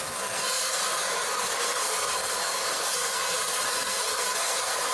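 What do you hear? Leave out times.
Merchant Navy class steam locomotive 35028 Clan Line hissing steam steadily as it starts away slowly.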